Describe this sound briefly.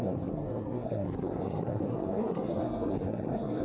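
Steady wind rush buffeting the microphone of a motorcycle being ridden at speed, with road and engine noise blended underneath.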